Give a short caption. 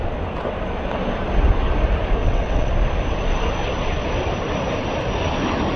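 Cessna 525 CitationJet CJ1's twin Williams FJ44-1A turbofans at takeoff power as the jet rolls down the runway and climbs away: a steady loud jet noise with a thin high whine that slowly drops in pitch.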